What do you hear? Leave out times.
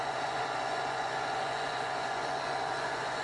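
A motor or engine running steadily at a constant pitch.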